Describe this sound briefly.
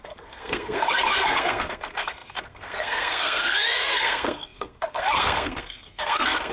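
Traxxas Stampede 4x4 VXL RC truck's brushless electric motor and drivetrain whining in repeated short throttle bursts, rising and falling in pitch, with quieter pauses between as it crawls over rock.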